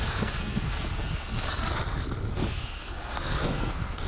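Heavy wind rumble on the camera microphone from riding a mountain bike fast down dirt singletrack, with frequent small clicks and rattles from the bike and tyres over the rough trail.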